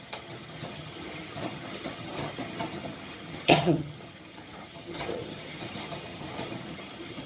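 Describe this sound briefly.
Red sorrel leaves frying in oil in a non-stick kadai with a steady low sizzle, stirred and scraped with a spatula, with a few sharp knocks of the spatula against the pan.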